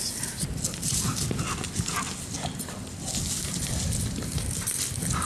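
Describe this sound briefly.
Wood fire burning inside a hollowed rotting log, crackling and popping with many sharp irregular snaps over a steady hiss as it draws up through the log.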